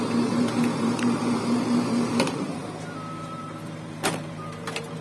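Steam iron pressing fabric: a steady hiss of steam with an electric buzz, stopping with a click about two and a half seconds in. A sharp knock follows about four seconds in, then two light taps.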